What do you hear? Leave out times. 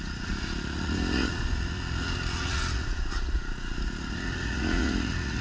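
A racing engine running hard throughout, its revs rising and falling, with scraping and clattering knocks now and then.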